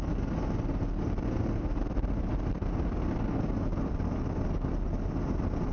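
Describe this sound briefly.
A vehicle driving along, with a steady low rumble of engine and road noise.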